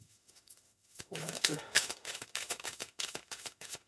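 A deck of tarot cards being shuffled by hand: a quick, irregular run of crisp card-on-card clicks and flutters starting about a second in.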